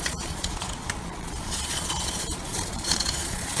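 Tamiya masking tape being peeled slowly off the painted plastic of a model rocket stage. It makes a faint crackle with a few small clicks.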